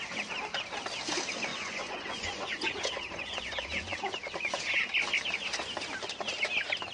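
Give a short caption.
A row of caged chickens clucking and chirping continuously as they feed at a trough, with scattered sharp taps among the calls.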